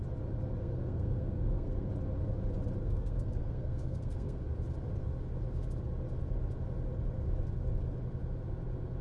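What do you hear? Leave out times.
MAN Lion's Coach running along the road with a steady engine and road rumble.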